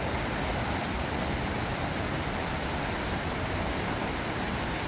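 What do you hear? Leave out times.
Whitewater river rapids rushing steadily over boulders, an even, unbroken roar of water.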